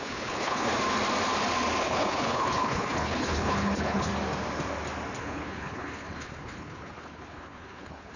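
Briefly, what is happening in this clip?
Plasser & Theurer track maintenance vehicle passing close by on the rails.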